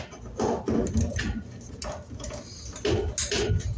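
Robertson screwdriver tightening the screw of a cable connector on a stove's sheet-metal back: a string of irregular clicks and short scrapes of metal on metal.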